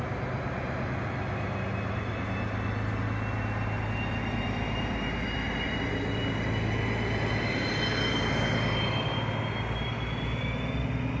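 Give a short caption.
DB class 218 diesel-hydraulic locomotive idling.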